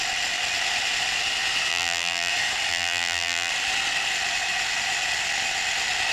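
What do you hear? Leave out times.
The chain tracks and drive of a home-built chipboard crawler-tractor prototype running steadily: a continuous mechanical rattling whir of gearing and track links as the tracks turn.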